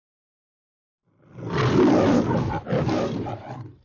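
A loud animal-like roar that starts after about a second and a half of silence, breaks off briefly near three seconds in, then resumes and fades near the end.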